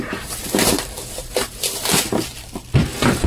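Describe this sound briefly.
Clear plastic shrink-wrap being torn and peeled off a cardboard box, crinkling and crackling in irregular bursts, with a few light knocks as the box is handled.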